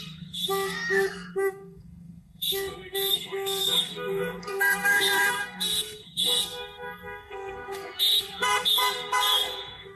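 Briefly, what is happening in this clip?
Several car horns honking in overlapping short and longer blasts from a slow procession of passing cars.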